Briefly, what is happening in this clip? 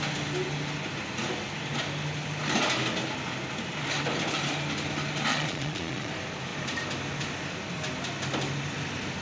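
Diesel engine of a Hyundai crawler excavator running under load.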